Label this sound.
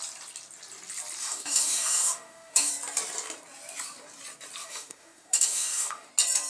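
sizzling pan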